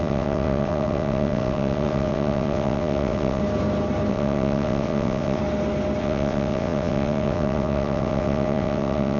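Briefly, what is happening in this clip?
DQ class diesel locomotive running under load with a loaded ore train.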